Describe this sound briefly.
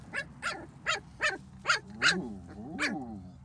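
Young puppies yelping and whining.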